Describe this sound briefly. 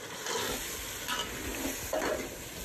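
Metal ladle stirring and scraping a masala of spices, paste, onions and tomatoes being sautéed in hot oil in a metal pot: a low sizzle under irregular scrapes and knocks of the ladle against the pot.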